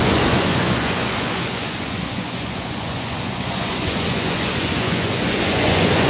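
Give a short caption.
Small waves washing on a sandy beach.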